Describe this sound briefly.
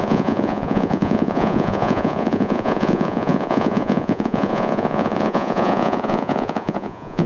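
Fireworks finale: a dense barrage of aerial shells bursting.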